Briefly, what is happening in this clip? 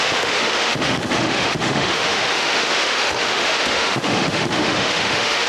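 Fireworks barrage: a dense, continuous crackle from masses of bursting shells and glittering stars, with many sharp bangs running through it.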